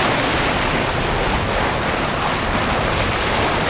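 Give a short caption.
Choppy sea and waves washing steadily, with wind noise on the microphone.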